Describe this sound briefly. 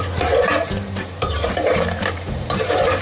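Boneless chicken pieces stir-fried in oil in an aluminium pot. A spatula scrapes and turns them in irregular strokes over a steady sizzle.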